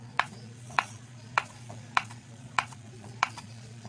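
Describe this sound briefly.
Kitchen knife slicing a banana into rounds on a plastic cutting board.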